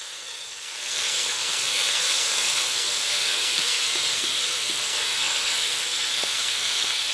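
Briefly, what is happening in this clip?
Soaked dried mushrooms sizzling in hot oil in a wok, a steady hiss of frying and steam.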